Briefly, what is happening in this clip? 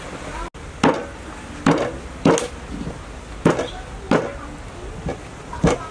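A small axe chopping raw pig's feet into pieces on a round wooden chopping block.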